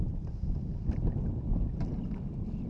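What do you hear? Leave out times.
Wind buffeting the microphone in a steady low rumble, with faint scattered small clicks and taps.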